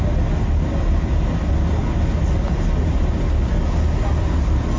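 Train running noise heard from inside a passenger carriage: a steady, loud low rumble with an even hiss above it.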